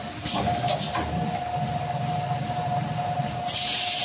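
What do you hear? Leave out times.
Plastic bag-on-roll making machine running with a steady whine and low rumble, and a few sharp clicks from its mechanism.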